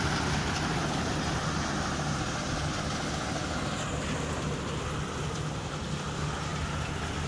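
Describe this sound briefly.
Claas Crop Tiger 40 combine harvester running under load while threshing: a steady engine note under a rush of noise from the threshing gear and the straw blowing out the back.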